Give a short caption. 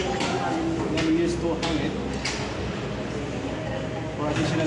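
People talking, with a butcher's knife working a pork cut on the counter and sharp knocks of the blade against the board now and then.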